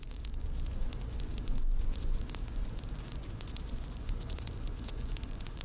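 Fire crackling and rushing with sharp pops, swelling up from nothing to a peak about one and a half seconds in, then holding steady.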